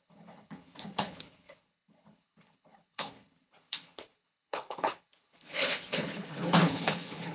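Short metallic clinks and knocks of microwave parts and hand tools being handled. About five and a half seconds in comes a longer, louder run of rattling and scraping as the microwave's sheet-steel case is moved and turned over.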